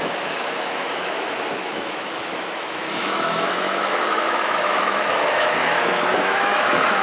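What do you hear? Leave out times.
Wind rushing over the microphone.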